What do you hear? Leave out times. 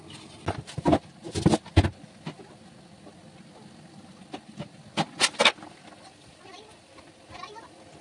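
Steel kitchenware clinking and knocking around a steamer pot: a dozen sharp clatters.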